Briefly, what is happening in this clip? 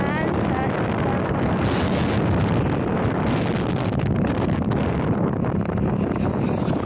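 Vehicle engine running steadily while travelling along a road, with wind buffeting the microphone.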